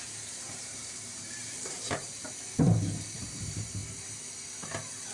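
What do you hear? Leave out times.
Fish curry simmering in a karahi with a steady sizzling hiss, while a metal spatula stirs and scrapes it with light clicks and knocks against the pan and a steel bowl as the curry is poured out.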